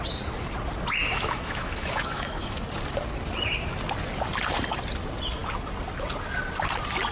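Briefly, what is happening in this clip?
Birds chirping in short high notes over a steady hiss of running river water, with a few sharp knocks and splashes from a platypus being handled in a net in the water.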